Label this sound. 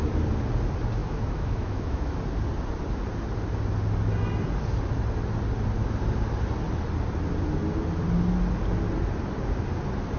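background rumble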